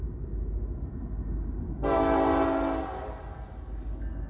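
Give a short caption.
Norfolk Southern EMD SD70ACe locomotive sounding its air horn for a grade crossing in the long, long, short, long pattern, the last blast the longest, over the low rumble of the approaching diesel train. The horn cuts off as the locomotive passes, and the rumble drops away.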